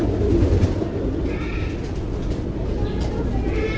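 Racing pigeons in their loft cages cooing, soft and continuous.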